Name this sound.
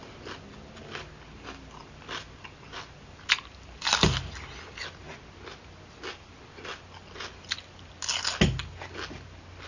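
eating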